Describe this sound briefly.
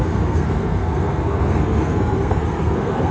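Hankyu commuter train running, heard from inside the car: a steady low rumble of wheels on rails.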